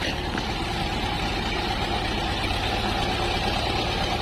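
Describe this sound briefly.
Farm tractor diesel engines running steadily.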